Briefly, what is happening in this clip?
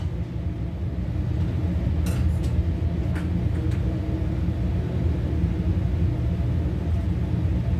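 Steady low machine hum with scattered clinks and knocks of metal or dishes.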